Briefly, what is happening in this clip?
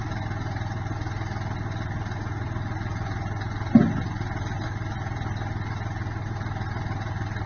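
Kubota compact tractor's diesel engine running steadily at a low hum.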